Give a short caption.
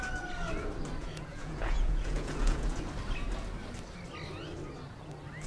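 Pigeons cooing and flapping their wings, mixed with other birds' chirping calls.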